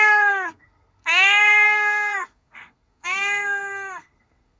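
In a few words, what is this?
cat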